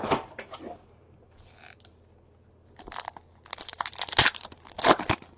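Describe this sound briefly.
Foil wrappers of 2017 Donruss baseball card packs being torn open and crinkled by hand, in several irregular bursts.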